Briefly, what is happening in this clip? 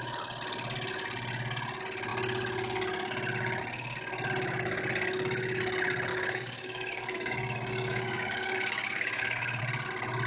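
Scroll saw running, its reciprocating blade cutting a butterfly fretwork pattern in wood: a steady motor hum with the cutting noise coming and going as the piece is fed and turned.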